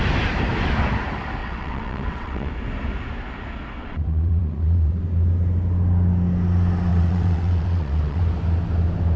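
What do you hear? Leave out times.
Deutsche Bahn ICE high-speed train running past the platform.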